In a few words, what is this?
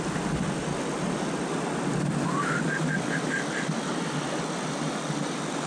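outdoor ambience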